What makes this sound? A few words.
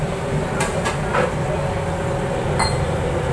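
background hum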